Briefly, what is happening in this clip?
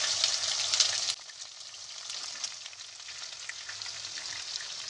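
Chopped onions hitting hot oil in a kadai and sizzling loudly.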